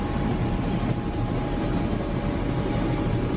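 Helicopter turbine engine and rotor running, heard from inside the cabin: a loud, steady rush with a constant whine over it.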